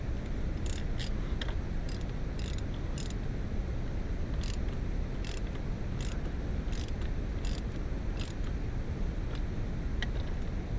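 Ratchet wrench clicking in short strokes, a dozen or so sharp clicks in ones and twos, as it turns the centre bolt of a puller on a steering column. A steady low hum runs underneath.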